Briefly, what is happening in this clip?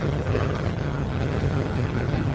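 Double-stack intermodal freight train's well cars rolling past close by, steel wheels on rail making a loud, steady noise with a few faint knocks along the way.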